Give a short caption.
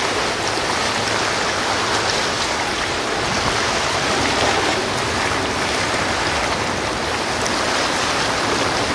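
Steady rushing of river water with a faint low hum underneath.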